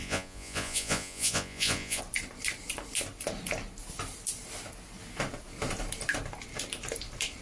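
A silicone-headed utensil stirring thick condensed milk in a stainless steel bowl: faint, irregular light clicks and soft squishes, several a second.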